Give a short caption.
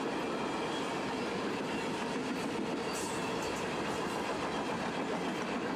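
Freight cars rolling past: a steady, loud rush of steel wheels on the rails with a clickety-clack over the rail joints.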